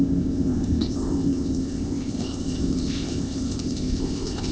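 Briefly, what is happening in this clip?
Yeast-raised doughnuts frying in moderately hot oil in a pan: a faint, steady sizzle with light crackling that grows a little as more doughnuts go in, over a steady low hum.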